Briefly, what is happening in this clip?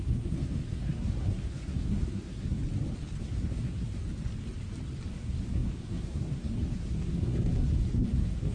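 Thunderstorm: low thunder rumbling continuously over steady rain.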